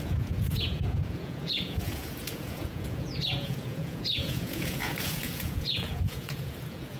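A small bird repeating a short, high chirp that slides downward, about five times, a second or so apart. Soft rustling and scuffing from yard clean-up underneath.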